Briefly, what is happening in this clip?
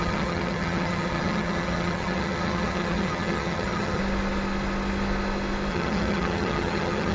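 Honda CRF250 Rally's 250 cc single-cylinder engine running steadily at cruising speed, with wind rush.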